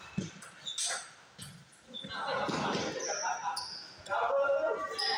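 Table tennis ball clicking off bats and the table a few times, with people talking in the hall.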